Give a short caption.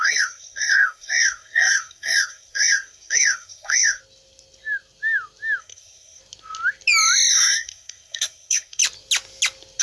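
Indian ringneck parakeet whistling and chirping: fast trills of rapidly repeated notes.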